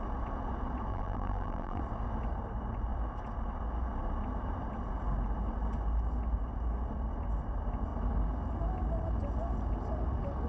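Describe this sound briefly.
Steady road and engine noise of a moving car, heard from inside the cabin: a continuous low rumble and hiss.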